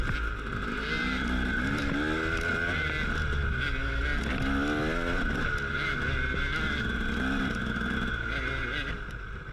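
KTM 300 two-stroke dirt bike engine revving up and down through the throttle as it is ridden along a trail, with scattered clicks, fading near the end.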